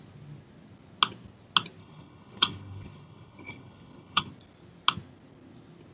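Five sharp computer mouse clicks, unevenly spaced over a few seconds, with near silence between them.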